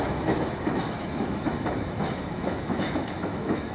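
Yeoman stone hopper wagons of a freight train rolling past: a steady rumble of wheels on rail with repeated, irregular clacks.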